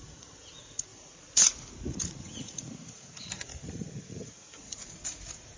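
A cat rolling and squirming on its back in grass makes soft, uneven rustling and scuffing. One sharp click about a second in is the loudest sound, with a few fainter clicks later.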